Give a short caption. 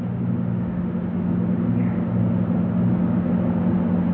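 Steady low mechanical hum with an even background rush, like a motor or fan running.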